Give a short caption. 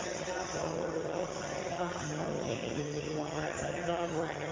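Indistinct talking that goes on throughout, over a steady high hiss.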